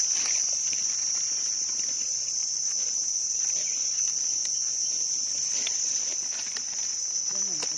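Insects droning continuously in one steady high-pitched tone, with light rustling and scraping of dry leaves and soil as mushrooms are dug out by hand and with a knife.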